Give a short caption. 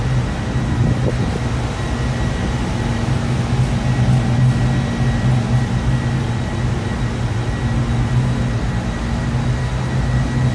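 Ship's machinery heard first as a steady low hum inside the engine control room.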